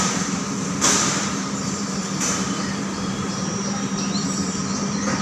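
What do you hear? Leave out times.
Hydraulic scissor lift raising its platform under the load of a mini truck.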